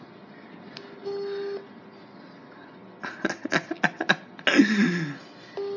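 WhatsApp outgoing-call ringback tone from a phone's speaker: a short steady beep twice, about four and a half seconds apart, as the call rings unanswered. Between the beeps comes a quick run of clicks and then a brief low vocal sound sliding down in pitch.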